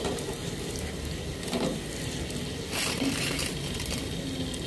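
Fried puffed-rice sweets being dropped into warm sugar syrup in an aluminium pot: a faint hiss with two short knocks, about two and three seconds in.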